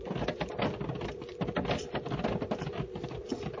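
Honda Insight's DC-DC converter being switched on and off rapidly by grounding its cut white-green control wire: a quick, irregular run of clicks and crackles over a steady hum.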